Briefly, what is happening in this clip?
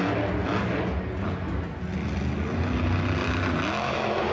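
A monster truck's supercharged V8 engine revs hard again and again during a freestyle run.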